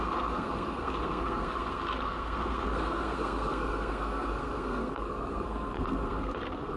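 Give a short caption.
Steady rushing of air and tyre noise as a bicycle rolls along a tarmac road, with wind buffeting the camera's microphone.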